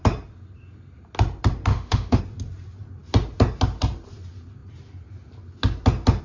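Metal meat-tenderizer mallet pounding green beans on a plastic cutting board, smashing them before they go in the mortar. The strikes come as four quick runs of sharp knocks, about five or six to a run, with short pauses between.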